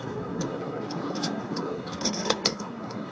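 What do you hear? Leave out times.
Handling of gear on a small outdoor table: scattered short clicks, knocks and rustles over a steady background hiss.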